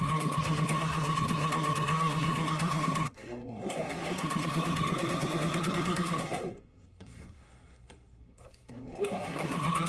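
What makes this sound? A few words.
sewing machine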